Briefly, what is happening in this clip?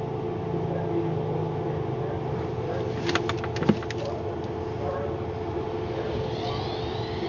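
Steady low rumble of vehicles running at a drag strip, heard from inside a car cabin.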